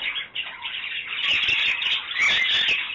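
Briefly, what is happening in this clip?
A flock of budgerigars chattering and chirping without pause, a loud, dense mass of calls.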